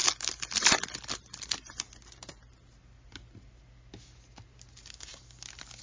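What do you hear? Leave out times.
Foil wrappers of trading-card packs being torn open and crinkled. The crackling comes in four bouts, with quieter handling of the cards in between.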